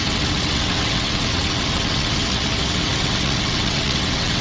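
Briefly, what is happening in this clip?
P-51 Mustang's V-12 piston engine running steadily in cruise, heard from inside the rear cockpit with a constant rush of wind noise over it.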